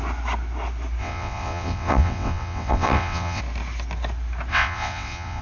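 Plastic carpet plug being pried out with a plastic trim pry tool: light scraping and two sharp plastic clicks about a second apart, the second the louder.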